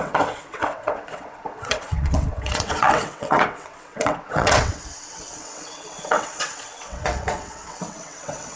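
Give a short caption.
A cardboard box being handled and opened by hand: a run of scrapes, taps and rustles of cardboard and packaging, with a few low thumps.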